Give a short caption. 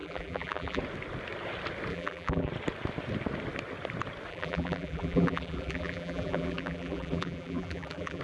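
Heavy rain falling steadily, with gusts of wind rumbling on the microphone.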